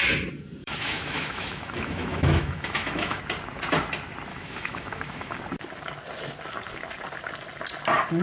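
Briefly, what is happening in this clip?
Chopsticks and dishes clicking and tapping at a table.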